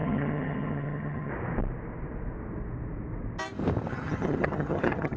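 Big 10 Inch compressed-air pumpkin cannon firing: a long, dull rushing blast with a heavy low rumble. About three and a half seconds in it cuts off abruptly, giving way to scattered crackling and rustling.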